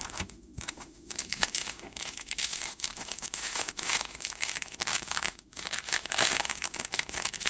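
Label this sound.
foil wrapper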